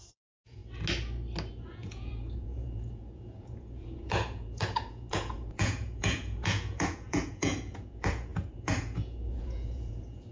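A fork pricking raw white fish fillets on a ceramic plate, its tines tapping through onto the plate in a quick series of about a dozen sharp clicks, roughly three a second. Two single clicks come about half a second in.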